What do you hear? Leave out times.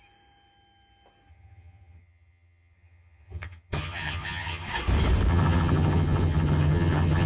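Can-Am Defender HD10's Rotax V-twin cold-starting at −28 °C after sitting overnight.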